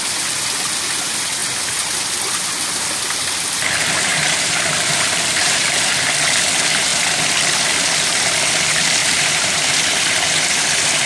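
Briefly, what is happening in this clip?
Small woodland waterfall splashing into a stream.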